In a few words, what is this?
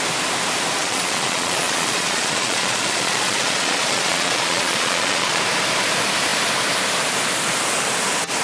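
waterfall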